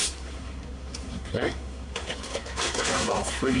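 Dry lasagna noodles being handled: a sharp click against a china baking dish just after the start, then rustling as more noodles are pulled from their cardboard box, with a few muttered words.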